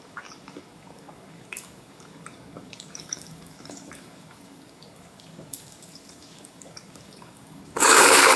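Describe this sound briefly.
A person slurping spicy ramen noodles at close range.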